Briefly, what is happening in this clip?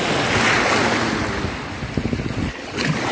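Small sea waves breaking and washing up onto a sandy shore, with wind buffeting the microphone.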